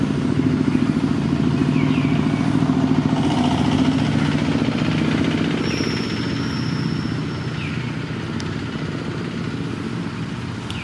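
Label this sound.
vehicle engine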